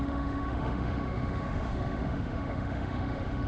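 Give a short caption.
Portable generator running steadily with an even engine hum.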